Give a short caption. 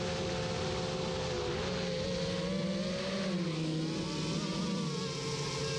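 Brushless motors and 7-inch propellers of a Darwin FPV quadcopter whining steadily in flight, with wind rush.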